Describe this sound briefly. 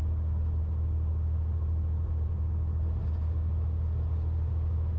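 Steady low drone of a semi truck's diesel engine and road noise, heard inside the cab while cruising at highway speed.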